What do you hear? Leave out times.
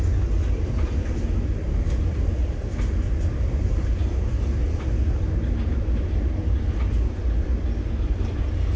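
Steady low rumble of a moving public-transport vehicle, with faint scattered clicks.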